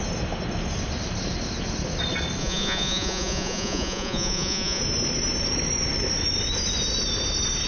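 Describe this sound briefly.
Union Pacific passenger train rolling by with a steady rumble.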